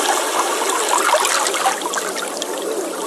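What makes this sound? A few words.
water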